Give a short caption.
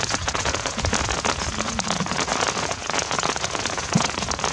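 Steady rain: a dense patter of many small drops.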